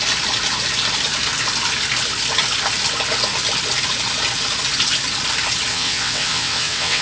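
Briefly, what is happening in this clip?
Steady, even rushing noise like running water, with a few faint ticks.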